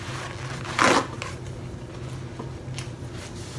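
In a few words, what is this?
paper napkin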